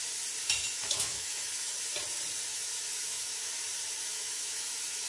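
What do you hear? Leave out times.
Beef pieces sizzling steadily in hot oil in an open pressure cooker.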